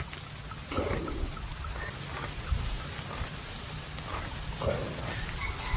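Buffalo chewing the cud: soft, irregular clicks and crunches of its jaw working. A louder low noise rises near the end.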